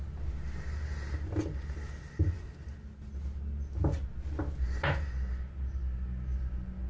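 A lightweight waterproof running jacket being handled, folded and squeezed into a bundle on a table: fabric rustle with about five short knocks and taps, the sharpest a little past halfway.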